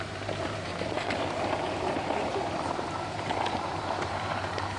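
Sea waves washing onto the shore: a rush of noise that swells about half a second in and eases off near the end, with light scattered clicks.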